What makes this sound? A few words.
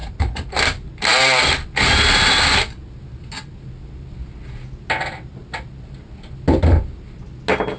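hammer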